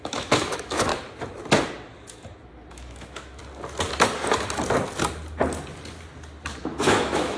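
Clear plastic packaging wrap being handled and pulled off the pieces: irregular crinkling and rustling with several sharper crackles.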